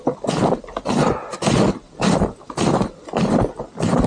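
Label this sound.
footsteps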